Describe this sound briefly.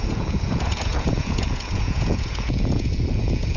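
Mountain bike being ridden over rough ground: wind buffets the camera's microphone as the bike rattles and clatters.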